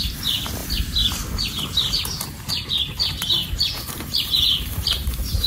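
Small birds chirping over and over: short, high, downward-sliding chirps, several a second, over a faint low rumble.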